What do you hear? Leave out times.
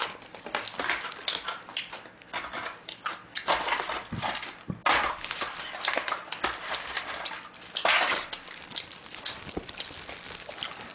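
Close-miked eating: chewing and mouth sounds, with clicks and crinkles from handling a foil food tray and chopsticks.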